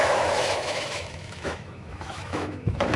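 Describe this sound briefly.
Handling noise from a corded power tool picked up and moved on a metal tabletop.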